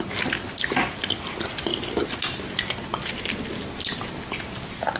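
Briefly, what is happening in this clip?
A metal spoon scraping and clicking in mashed potato.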